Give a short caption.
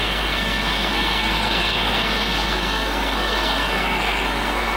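Steam hissing steadily from a standing Robert Stephenson steam tank locomotive, swelling and easing a little.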